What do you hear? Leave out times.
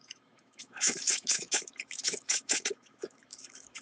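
Slurping and chewing instant bowl noodles.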